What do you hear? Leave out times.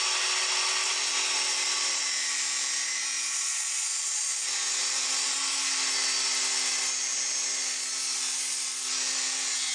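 Angle grinder with a thin cut-off disc spinning up and cutting through the plastic case of an R/C servo.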